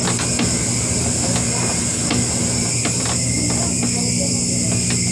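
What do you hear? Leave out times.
A homemade barbell being handled during a lift, giving a few light knocks and clicks.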